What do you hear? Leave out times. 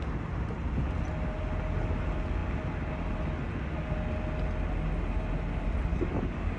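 Steady road noise of a car driving, tyre and wind rumble heard from inside the car.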